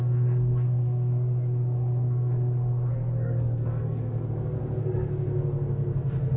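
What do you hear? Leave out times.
Inside the cabin of a 2008 New Flyer D35LF transit bus under way: the heavy, steady rumble of its Cummins ISL diesel and Allison B400R transmission, the engine pitch rising and falling as the bus drives.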